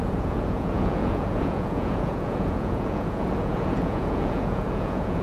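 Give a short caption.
Cab noise of a Scania R450 truck cruising at motorway speed: steady engine and road rumble.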